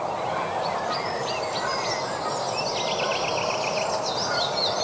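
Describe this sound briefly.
Small birds singing in the background.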